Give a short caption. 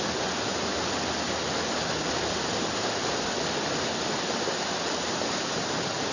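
Steady rush of running water, an even hiss with no breaks or distinct events.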